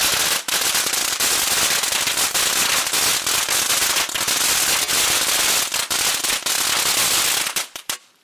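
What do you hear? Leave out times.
Chainsaw-shaped firework fountain burning.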